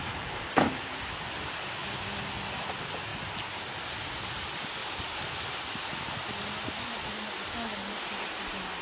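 Steady outdoor background hiss with faint distant voices, and a single sharp click about half a second in.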